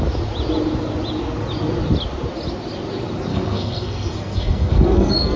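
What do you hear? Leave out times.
Small birds chirping, a steady string of short high chirps, over the low, steady rumble of an aircraft passing high overhead.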